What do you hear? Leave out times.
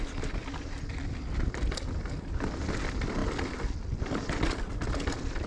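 Mountain bike riding down a dirt trail: tyre noise over the ground with frequent clattering knocks from the bike over bumps, and wind buffeting the microphone.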